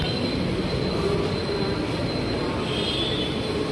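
Steady mechanical noise with faint high squealing tones that come and go, and a single sharp click about a third of half a second in.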